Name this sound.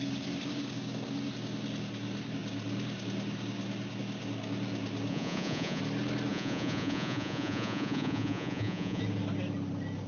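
engine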